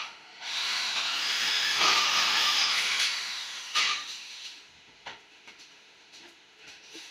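Power drill run against the steel ceiling framing in one burst of about three seconds, its whine rising and falling. A sharp click comes just before it and another about four seconds in.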